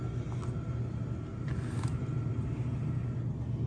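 A steady low motor hum with a few faint clicks.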